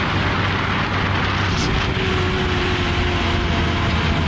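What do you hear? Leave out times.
Mahindra tractor's diesel engine running steadily under hard throttle, heard from the driver's seat, with a constant low drone and road noise.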